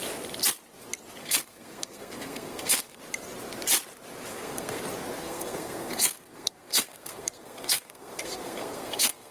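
Dry cedar bark rustling and tearing under the hands, with a series of sharp scrapes about once a second: a ferro rod being struck to throw sparks into a cedar bark tinder bundle that has not yet caught.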